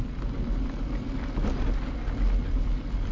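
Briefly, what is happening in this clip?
Wind buffeting the microphone and the tyres rumbling over a grass-and-dirt trail as a bike rides along, with scattered knocks and rattles over bumps.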